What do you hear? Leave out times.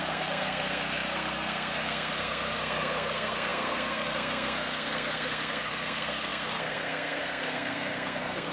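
Walk-behind power trowel's small gasoline engine running steadily as it finishes the concrete slab, its pitch wandering slightly.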